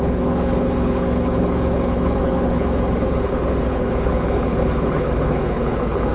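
Motorcycle engine running at a steady pace while riding along a road, with rushing wind and road noise.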